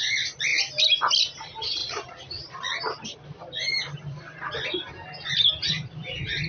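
Many small cage birds chirping at once, short high calls overlapping from several birds, with a quick repeated trill about halfway through.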